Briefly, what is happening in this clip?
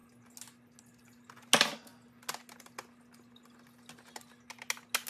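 Screws being backed out of a Big Mouth Billy Bass's plastic back plaque with a small screwdriver: scattered clusters of light clicks and ticks from the driver tip, screws and plastic.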